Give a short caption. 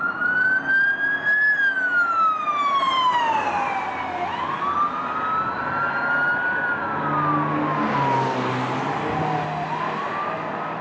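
Hazmat response truck's siren on wail.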